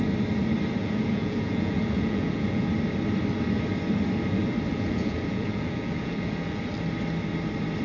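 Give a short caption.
Cabin noise inside a jet airliner taxiing after landing: the steady rumble of the engines at taxi power, with a few thin, steady whining tones over it.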